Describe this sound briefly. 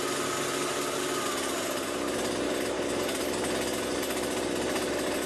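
Husqvarna 120 Mark II two-stroke chainsaw engine idling steadily while its T (idle speed) screw is turned with a screwdriver.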